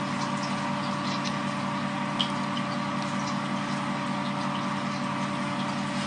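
A steady machine hum with several fixed tones, and a few faint clicks over it, the clearest about two and a half seconds in.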